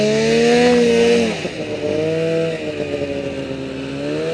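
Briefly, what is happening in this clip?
Snowmobile engine running under throttle, its pitch rising and falling as the rider accelerates and eases off.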